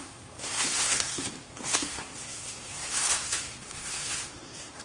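Plastic cling film crinkling and rustling in irregular bursts as hands handle it.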